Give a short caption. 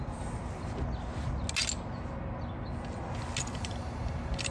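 Small geodes cracking in a chain-type soil pipe cutter: a series of sharp snaps and metallic clicks from the stones breaking and the roller chain and handles clinking.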